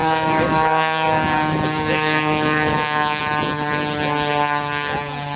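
Pitts S-2S aerobatic biplane passing overhead, its piston engine and propeller making a loud, steady drone that drops slightly in pitch about five seconds in.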